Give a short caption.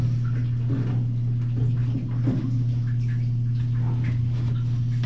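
Light scrapes and knocks of sheet-metal vent pipe being worked by hand into a joint, over a steady low hum.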